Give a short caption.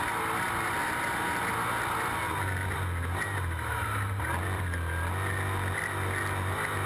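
Sprint car's V8 engine running hard, heard from a camera mounted on the car.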